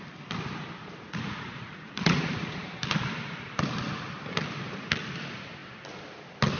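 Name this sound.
basketball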